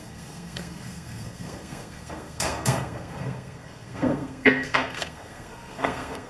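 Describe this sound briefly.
A wooden rolling pin and a ball of dough knocking and rolling on a marble rolling board, as the dough is set down and rolled out. There are a handful of separate knocks and thuds.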